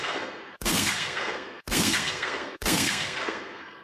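9mm pistol shots from a Sig P938 firing MagTech 92.6-grain First Defense solid copper hollow points into ballistic gel: three sharp shots about a second apart, each followed by an echo that dies away over about a second.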